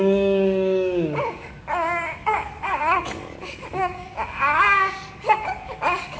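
One-month-old baby crying while fussy: a long wail of about a second and a half that falls off at its end, then a run of short, broken cries.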